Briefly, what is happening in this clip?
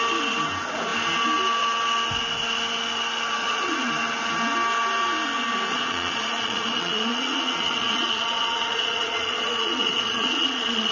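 Inventables CNC router running.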